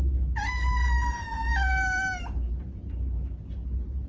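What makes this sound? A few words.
cat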